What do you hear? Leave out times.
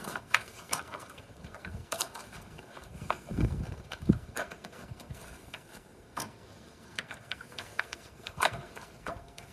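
Irregular clicks, rattles and light knocks of wiring, connectors and plastic being handled as a throttle cable is pulled out through the grommets of an electric scooter's frame, with a couple of soft low thumps.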